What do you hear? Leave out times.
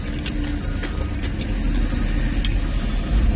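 Eating sounds: chewing and soft mouth noises, with a few light clicks of a spoon against a cup of chili. Under them runs a low steady rumble inside a parked car.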